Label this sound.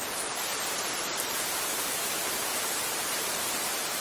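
rain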